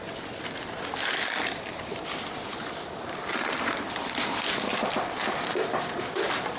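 Newspaper flyer paper rustling and crinkling in irregular bursts as a baby grabs it and crawls over the scattered sheets, with a sharper crackle near the end.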